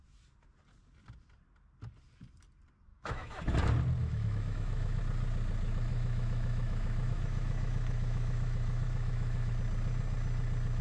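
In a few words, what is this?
diesel engine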